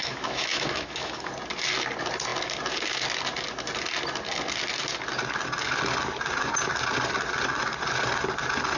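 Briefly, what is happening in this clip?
Hand-cranked plastic toy popcorn maker being turned: its plastic crank and gears click and rattle continuously while the popcorn tumbles in the drum.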